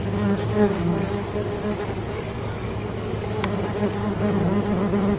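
Yellow jacket workers buzzing around their paper nest, a faint drone that wavers in pitch. The wasps are stirred up and coming out to sting.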